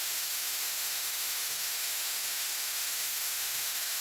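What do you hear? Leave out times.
Beef satay skewers sizzling on a hot electric grill plate: a steady, even hiss of the meat and its marinade frying.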